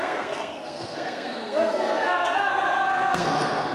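Players' voices shouting and calling, echoing in an indoor sports hall, with the knock of a futsal ball on the wooden court a little past three seconds in.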